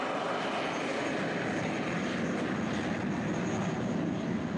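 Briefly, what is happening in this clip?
The BAC Lightning F6's two Rolls-Royce Avon turbojets running loud, with a high whine that rises and falls over the roar as the jet is marshalled out and taxis.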